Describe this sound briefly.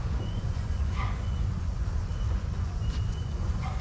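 Steam traction engine running while it moves along: a steady low rumble with a few light clanks.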